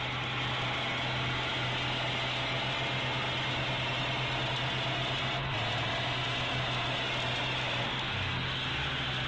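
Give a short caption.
Case IH 956 XL tractor's six-cylinder diesel running hard under load while pulling a weight-transfer sled.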